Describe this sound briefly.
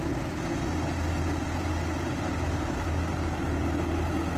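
Engine of a river push boat driving a barge convoy past: a steady low drone that grows slowly louder as the convoy comes by.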